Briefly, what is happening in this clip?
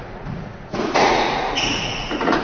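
A squash rally.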